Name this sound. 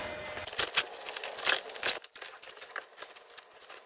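packaging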